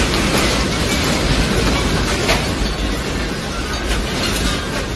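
Continuous rumbling and rattling of a shop's shelves and stock as the building shakes in an earthquake, with a sharper knock about halfway through.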